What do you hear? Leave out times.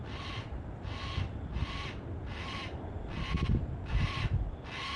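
Yellow-tailed black cockatoo calling.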